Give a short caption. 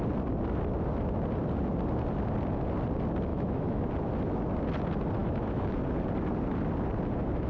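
Steady rush of wind on the microphone mixed with road and tyre noise from a car driving along a street.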